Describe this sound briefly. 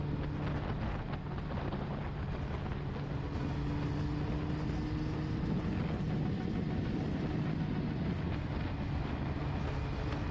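Suzuki GSX-R1000 inline-four with an Akrapovic full exhaust, running at a fairly steady cruise under a heavy rush of wind noise.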